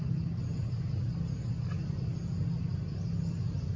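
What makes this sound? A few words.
insects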